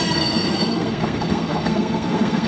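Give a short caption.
Freight train of tank cars rolling past with a steady rumble of wheels on rail.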